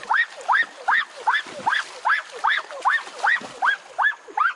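An animal call repeated rapidly and evenly, about two and a half times a second, each call a short sharp upward sweep.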